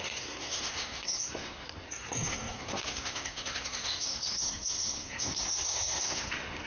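Footsteps going down wooden stair treads, with a heavier step about two and a half seconds in and another near the end. Rapid high-pitched chirping clicks run over them.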